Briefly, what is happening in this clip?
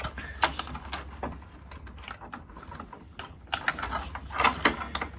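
Irregular light clicks and taps of plastic wire connectors being pushed onto a mini split indoor unit's control circuit board as it is handled.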